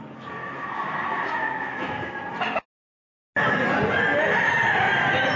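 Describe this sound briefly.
Gamecocks crowing, several long calls one after another.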